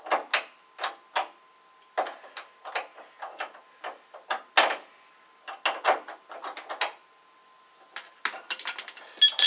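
Repeated metal knocks and clinks of a socket and wrench being worked on an electric water heater's stuck lower heating element, with a quick run of rapid clicks about eight seconds in.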